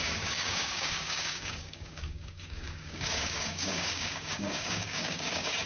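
Crumpling of a white wad as gloved hands stuff it into an open toilet drain pipe to block sewer fumes. It comes in two stretches with a short lull about one and a half seconds in.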